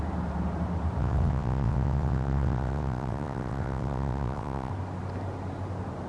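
Passing train's low, steady rumble and drone, loudest at first and then fading gradually as it moves away.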